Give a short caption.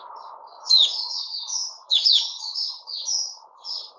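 Caged white-eye (mata puteh) singing: bursts of rapid, high chirping phrases, loud and close, repeated again and again with brief pauses.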